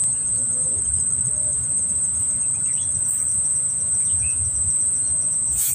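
Outdoor waterside ambience dominated by insects: a steady, high-pitched trill, with a few faint bird chirps over it.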